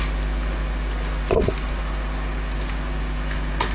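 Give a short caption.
Scattered faint computer mouse clicks and keyboard keystrokes.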